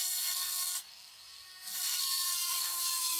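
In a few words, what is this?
rotary tool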